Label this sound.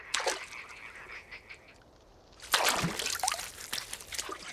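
frogs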